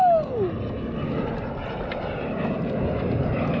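A man's voice trails off in a falling 'ooh' in the first second, then steady rushing noise of wind and water around the kayak on open sea.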